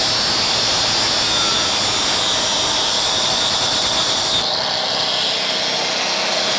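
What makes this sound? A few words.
angle grinder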